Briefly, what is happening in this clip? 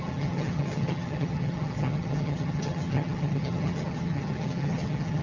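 Electrolux tumble dryer running in the last minutes of its drying cycle.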